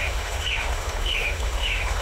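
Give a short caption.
Birds chirping and twittering in runs of short, quick high notes over a faint, steady trickle of running water.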